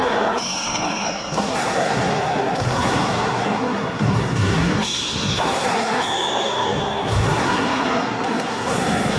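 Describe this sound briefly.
Squash rally: the ball thudding off the walls and rackets, with a few brief high squeaks of shoes on the wooden court floor, over steady background noise.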